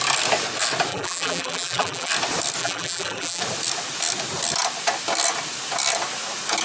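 Socket ratchet wrench clicking as it backs out the 10 mm engine shroud bolts: a short run of pawl clicks on each back-swing of the handle, about two a second.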